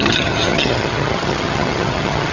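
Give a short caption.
Scattered clicks and knocks of kitchen utensils being handled, starting with wooden spoons taken from a ceramic crock, over steady room noise.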